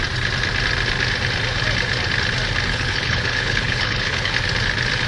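Diesel engines of a bogged six-wheel dump truck and a Kubota tractor running steadily at low revs, a low engine hum with a steady high whine over it.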